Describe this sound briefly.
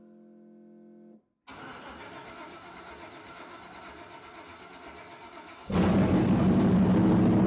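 A 5.3-litre LS V8 being started for the first time: three short bursts of cranking.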